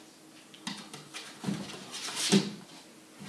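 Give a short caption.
Five-week-old puppies playing: soft whimpers and small puppy noises over scuffling on blankets.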